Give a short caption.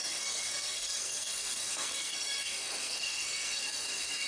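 Band saw cutting through frozen tuna: a steady, high hiss from the blade running through the frozen fish.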